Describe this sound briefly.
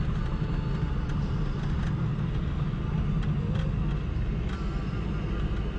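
Car engine and tyre noise heard from inside the cabin while driving, a steady low drone, with scattered light clicks and rattles over it.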